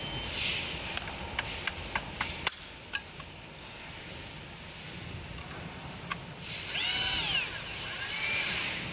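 Power-tool and metal work: several sharp clicks and knocks in quick succession one and a half to two and a half seconds in, then a short whine that rises and falls in pitch near seven and a half seconds in.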